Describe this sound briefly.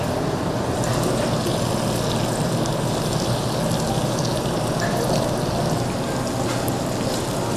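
Food sizzling steadily as it cooks.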